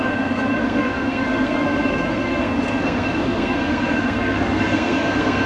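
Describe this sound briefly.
Norfolk Southern diesel freight train approaching and passing.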